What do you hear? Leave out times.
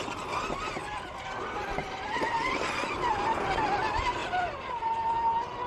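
RC rock crawler's electric motor and gears whining, the pitch rising and falling with the throttle as it crawls, with scattered clicks and scrapes.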